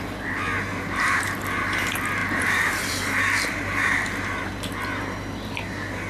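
Crows cawing in a run of short calls, roughly two a second, that stops about four seconds in. A steady low hum runs underneath, and there is a single click near the end.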